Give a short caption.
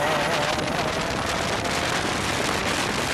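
Onboard sound of a 125cc two-stroke TaG kart engine at racing speed, its pitch dropping into each corner and climbing again on the exits. A heavy rush of wind and intake noise runs under it.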